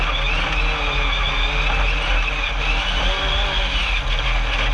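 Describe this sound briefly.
The engine of an Alumicraft single-seat Class 10 off-road race buggy, heard on board at race pace, its revs rising and falling again and again as the driver works the throttle over a steady rush of driving noise.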